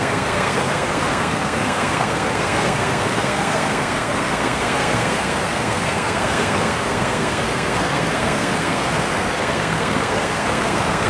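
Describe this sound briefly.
A steady, even rushing hiss that does not change or break.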